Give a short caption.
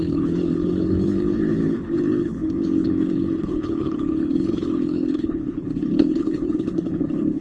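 Dirt bike engine running while riding, its pitch rising and falling with the throttle.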